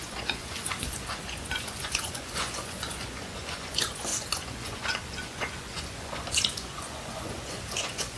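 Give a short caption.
Close-miked chewing and wet mouth smacks of a person eating kimchi pancake, with many short clicks and a few louder smacks and taps throughout, including chopsticks on a plate.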